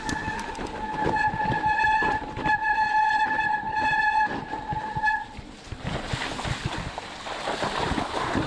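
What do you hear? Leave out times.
Mountain bike rattling and knocking over rough trail.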